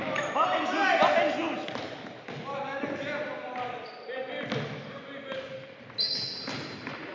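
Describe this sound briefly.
Futsal ball being kicked and bouncing on a wooden sports-hall floor, with players' voices calling out, echoing in the large hall.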